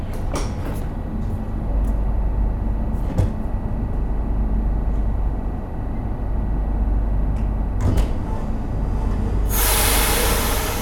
The Genval station. Someone is phoning just near me and a few time after the train arrives. Passengers board inside the train ; it's going to Brussels. A few time after, a second train arrives. It's not stopping in the station.